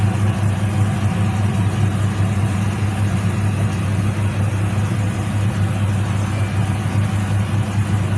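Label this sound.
motor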